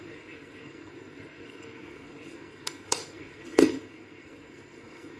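Steady low hum with three sharp knocks a little past the middle; the last knock is the loudest.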